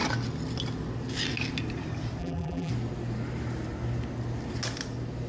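A few sharp clinks and knocks from tools and broken wood pieces being handled, over a steady low hum.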